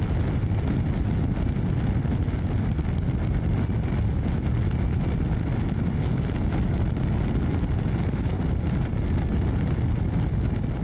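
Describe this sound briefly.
Police motorcycle at high speed, heard from a camera mounted on the bike: engine and wind rush make one steady low roar with no breaks.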